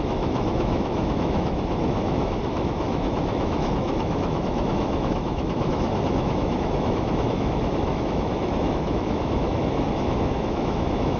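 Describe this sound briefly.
Steady rumble and rattle of a solar race car rolling at speed, heard from on board: tyre and road noise through the light body shell.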